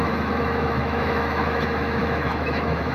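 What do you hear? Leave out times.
Kobelco SK200 excavator's diesel engine running, its pitch and strength shifting with the hydraulic load as the arm digs and swings.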